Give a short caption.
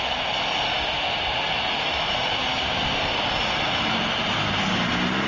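Airbus A320 airliner's jet engines and rush of air as it lands and rolls out along the runway.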